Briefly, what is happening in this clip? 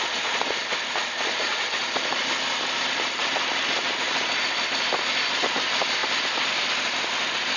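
Motorcycle engine running steadily at road speed, with wind rushing over the bike and microphone.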